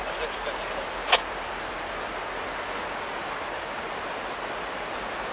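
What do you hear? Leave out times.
Loaded coal hopper cars rolling past on the rails, a steady rushing wheel-on-rail noise.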